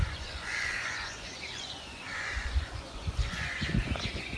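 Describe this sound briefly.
Crows cawing a few times.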